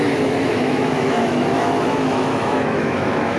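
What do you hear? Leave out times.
Dirt-track late model race cars' V8 engines running together at low, uneven revs as the field circles slowly under caution, the pitch wavering up and down without a full-throttle pass.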